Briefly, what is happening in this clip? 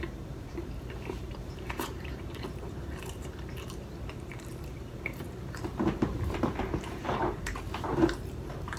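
A person chewing a big mouthful of cheese sandwich with the mouth closed.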